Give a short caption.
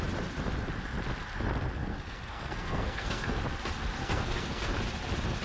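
Wind rushing and buffeting over the microphone of a bicycle ridden at racing speed, a loud, steady low rumble with faint clicks scattered through it.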